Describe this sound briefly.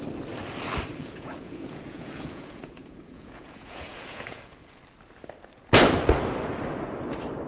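Gunshots echoing through woods.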